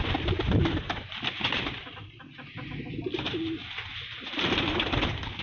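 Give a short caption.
Pigeons cooing, with a clatter of wing flaps and rustling as the birds are chased and handled.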